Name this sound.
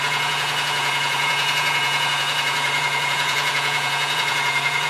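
pasta machine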